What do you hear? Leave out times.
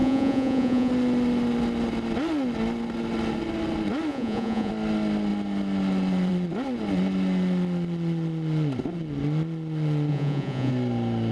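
BMW S1000RR inline-four on a full exhaust system, heard from the rider's seat, engine braking as its pitch falls, with a short rev blip on each of about five downshifts.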